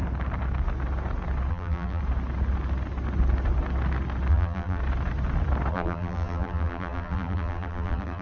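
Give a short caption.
Road noise inside a moving car at expressway speed: a steady low rumble of tyres and engine with wind hiss over it.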